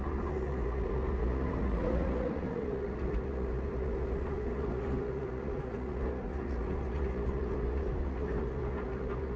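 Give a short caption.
JCB 3DX backhoe loader's diesel engine running hard under hydraulic load, its pitch wavering up and down as the loader works.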